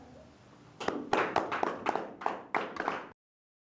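Hand clapping from a small group: about ten sharp, separate claps starting about a second in, then the sound cuts off abruptly.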